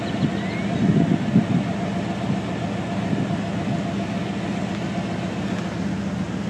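A vehicle engine idling steadily, heard from inside the cab.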